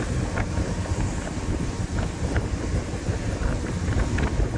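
Speedboat running fast across open sea: a steady low rumble of the engine and the hull on the water, with wind blowing across the microphone.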